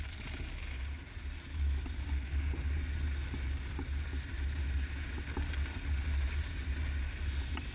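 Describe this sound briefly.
Wind buffeting the action camera's microphone with a deep rumble, over the steady hiss of a snowboard sliding across ice.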